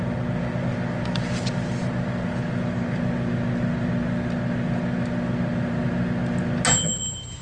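Proctor Silex microwave oven running with a steady hum while microwaving a lit light bulb. About six and a half seconds in, a sharp click and a brief ring sound as the oven shuts off, and the hum stops.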